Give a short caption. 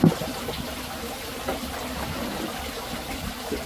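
Water trickling steadily.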